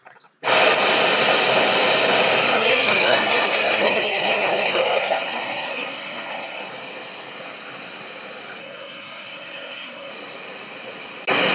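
Bluu Mega canister camp stove's gas burner, fed from a 1 lb propane cylinder, relit after going out: the flame catches suddenly about half a second in and runs as a loud, steady hissing rush under the pot. It eases to a lower level through the middle, then jumps louder again near the end.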